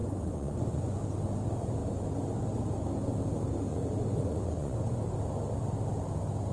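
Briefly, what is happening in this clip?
Steady low rumbling outdoor background noise, strongest in the deep bass, unchanging, with no distinct events.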